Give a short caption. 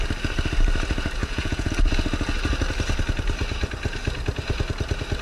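Dirt bike engine running under varying throttle on a rough trail.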